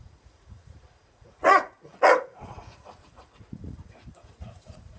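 A Doberman barks twice: two short, loud barks about half a second apart.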